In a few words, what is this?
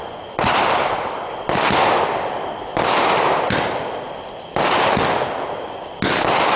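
firework cake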